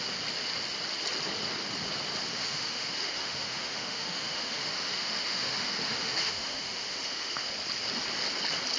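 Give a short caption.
Sea waves washing on a rocky shore.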